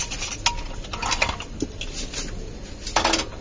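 Metal cooking pots and utensils clinking and knocking as they are handled on a gas stove: a string of short, sharp clinks and taps, with a little ringing after some of them.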